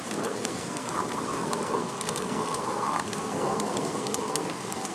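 Light rain falling outdoors: a steady patter with scattered tiny drop ticks.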